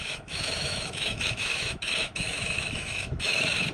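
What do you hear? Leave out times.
A turning tool cutting into a wood blank spinning on a lathe.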